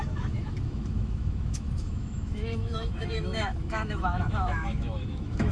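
Steady low rumble of a road vehicle and street traffic, with people's voices talking over it about halfway through.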